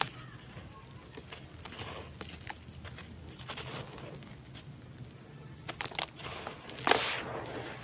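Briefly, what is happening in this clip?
Dry red dirt chunks crumbled and crushed by hand: gritty crackles and crunches as the lumps break.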